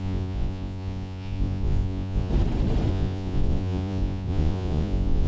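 Strong gusting wind buffeting the microphone: a loud, uneven low rumble that swells and eases.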